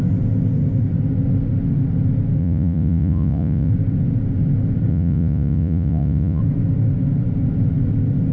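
John Deere S660 combine running at full engine speed with its separator and corn head engaged, a steady low rumble heard from inside the cab.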